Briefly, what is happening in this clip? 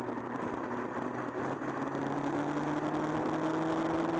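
Modified McCulloch MC49 two-stroke kart engine running hard under load.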